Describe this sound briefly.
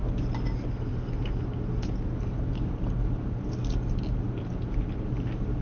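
A person chewing a mouthful of rice and biting into a piece of food close to the microphone, with scattered light clicks of a spoon and fingers at a glass bowl, over a steady low hum.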